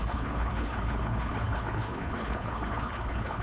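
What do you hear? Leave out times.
A steady low background rumble with a few faint clicks.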